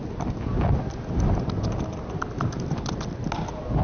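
Laptop keyboard keystrokes, irregular clicks as a vi editor command is typed, with a soft thump about a second in.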